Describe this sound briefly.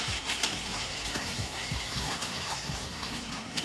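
A weighted Prowler push sled being driven across rough asphalt, its metal skids scraping and grinding in a steady rough rasp full of small knocks and clinks.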